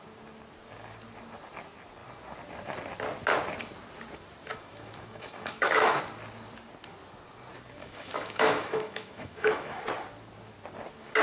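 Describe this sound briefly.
Spatula scraping and knocking against a metal pan and a glass baking dish while thick fig filling is scooped out and spread: scattered scrapes and clinks.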